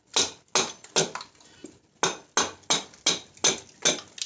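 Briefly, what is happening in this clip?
Hatchet chopping into a silver birch blank held upright on a chopping stump, roughing out a ladle.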